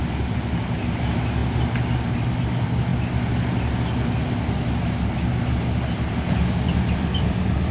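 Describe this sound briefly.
Steady low drone of a passing LPG tanker's diesel engine.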